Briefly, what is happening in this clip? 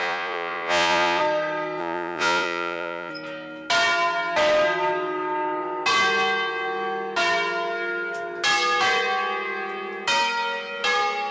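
The five-bell ring in E-flat cast by Achille Mazzola of Valduggia in 1951, swung by electric motors and striking a solemn peal, heard close up from inside the belfry.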